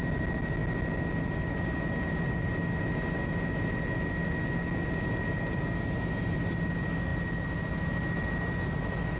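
Helicopter in cruising flight heard from inside the cabin: a steady, loud drone of engine and rotor with a constant high whine over it.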